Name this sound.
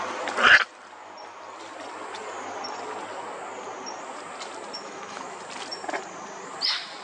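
animal calls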